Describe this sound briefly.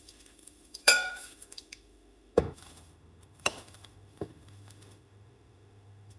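A silicone spatula clinking and tapping against a glass mixing bowl of whipped cream.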